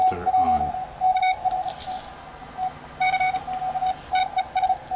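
Morse code (CW) signal from an Oak Hills OHR 100A amateur radio receiver through a speaker: a single steady mid-pitched tone keyed on and off in short and long elements, over faint band hiss with a few brief clicks.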